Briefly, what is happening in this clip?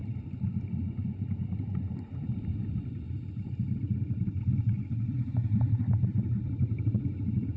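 Steady low rumble of an underwater scooter running, heard underwater, with a single sharp click late on.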